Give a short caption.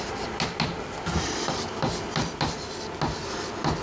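Chalk writing on a blackboard.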